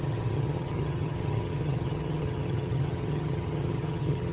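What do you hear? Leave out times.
A vehicle's engine running steadily while driving slowly, heard from inside the cab as an even, low drone that does not change.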